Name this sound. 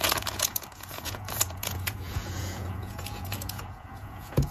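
plastic sleeve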